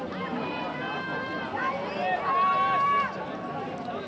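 Voices of trackside spectators calling out to the runners, overlapping, with one loud drawn-out shout about two and a half seconds in that lasts under a second.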